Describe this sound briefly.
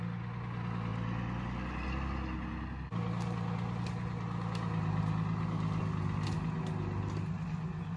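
JCB 3DX backhoe loader's diesel engine running, its speed rising and falling as it works.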